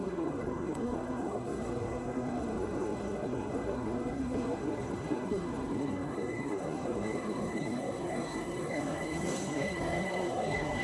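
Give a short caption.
London Overground Class 378 electric multiple unit pulling out of an underground platform. Its traction motors give a whine that rises in pitch as it gathers speed, over a steady high tone and a wheel-and-tunnel rumble that grows louder.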